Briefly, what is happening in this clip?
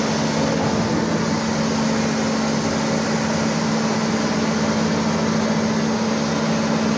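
Cummins QSK23 inline-six diesel engine of a Hitachi EX1200 excavator running steadily at constant speed with a steady hum, during a running test after a radiator replacement.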